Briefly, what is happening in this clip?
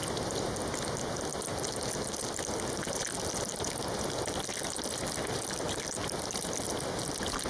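Water poured from a plastic jug into a burrow in gravelly soil: a faint, steady trickle and splash into the hole as it floods.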